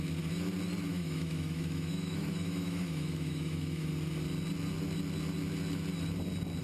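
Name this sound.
drone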